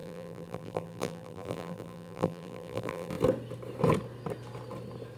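Scissors cutting into a cardboard toy box: a string of sharp, irregular snips and scrapes, the loudest about two thirds of the way through, over a steady low hum.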